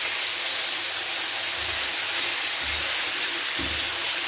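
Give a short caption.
Raw chicken pieces sizzling in hot oil with ginger-garlic paste in a nonstick frying pan, a steady hiss, while a silicone spatula stirs them. A few soft low bumps come now and then.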